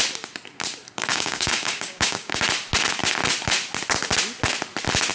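Cheap consumer fireworks burning in a bonfire, going off in rapid, irregular cracks and pops, several a second, over a steady hiss of spraying sparks, with a brief lull about half a second in.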